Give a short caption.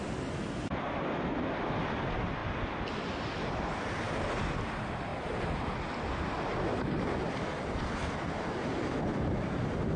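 Loud, steady rush of whitewater rapids heard from inside a kayak, with water splashing and buffeting the action camera's microphone.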